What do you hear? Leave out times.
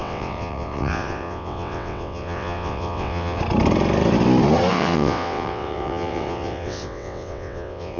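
Two-stroke enduro dirt bike engines, the KTM 300 TPI among them, revving in repeated short bursts, each rev rising and falling in pitch, on a steep, slow trail climb.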